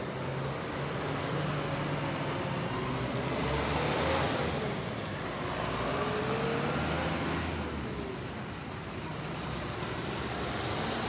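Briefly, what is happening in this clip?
Large diesel tractors driving past close by one after another, the engine note swelling and shifting in pitch as each comes near and fading as it moves off.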